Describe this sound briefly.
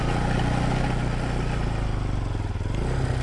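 Motorcycle engine running while being ridden off-road.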